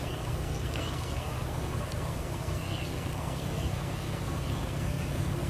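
Outdoor ambience: a steady low rumble, with short faint bird chirps every second or so.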